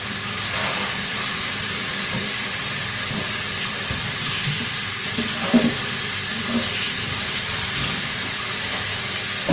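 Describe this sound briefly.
Kitchen tap running steadily into a stainless-steel sink while a cloth is rinsed and squeezed under the stream. A few sharp knocks sound on the metal basin.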